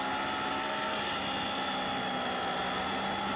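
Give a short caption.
Yamaha Fazer 1000 inline-four motorcycle engine at speed on track, its revs rising and falling in long sweeps as the rider drives out of corners and rolls off into them.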